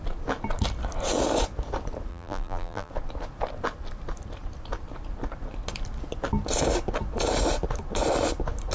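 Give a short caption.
Close-up slurping and chewing of black-bean-sauce instant noodles (Samyang Burning Gochu Jjajang).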